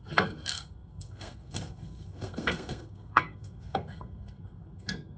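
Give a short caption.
Metal parts clinking and clanking as a roller chain and the CVT mounting plate are handled and shifted into position on a mini-chopper engine.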